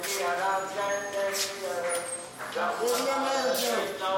Soundscapes > Urban
Loud India (Gita Bhavan Ashram)
Temple, bells, Hinduism, Yoga, Hindu